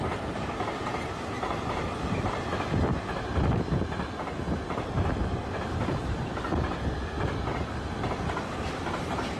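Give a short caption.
A freight train of tank wagons approaches and passes over the level crossing, its wheels clattering rhythmically over the rail joints.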